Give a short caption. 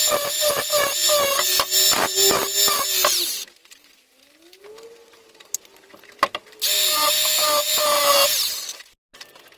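Handheld air tool whining at high speed on the steel subframe.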